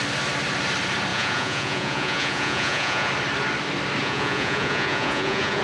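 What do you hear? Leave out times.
Loaded coal hopper cars of a freight train rolling past on a curve.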